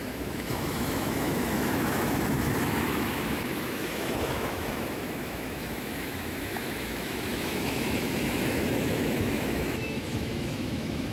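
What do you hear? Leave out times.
Ocean surf breaking on a sandy beach.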